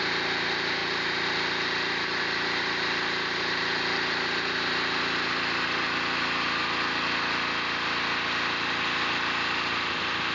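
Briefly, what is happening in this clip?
163 cc single-cylinder four-stroke spark-ignition engine of a prototype range extender running steadily at about 3,400 rpm through a motorcycle muffler. It drives a belt-driven alternator that is charging a 48 V electric vehicle's battery.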